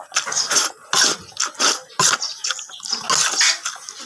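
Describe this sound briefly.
Close-up wet chewing and lip-smacking of a mouthful of rice, a quick irregular run of smacks and clicks.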